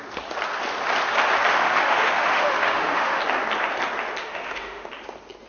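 Audience applauding: the clapping builds up about half a second in and dies away near the end.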